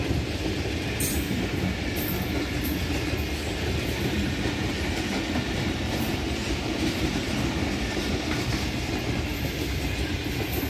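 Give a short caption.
Passenger train running through a station at speed.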